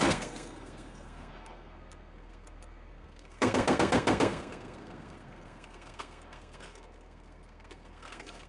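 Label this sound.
machine gun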